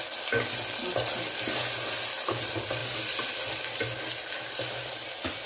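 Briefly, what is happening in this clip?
Chopped tomatoes and onions sizzling in hot oil in an aluminium pressure cooker, stirred with a wooden spatula that knocks against the pot now and then. Steady sizzle with a few sharp clicks of the spatula.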